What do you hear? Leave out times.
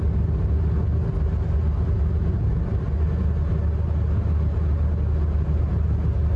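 A car driving steadily: a constant low rumble of engine and road noise that keeps an even level throughout.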